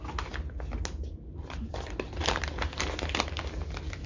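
Paper bag crinkling and rustling as it is handled and opened by hand, in irregular bursts of crackles that grow busier about halfway through.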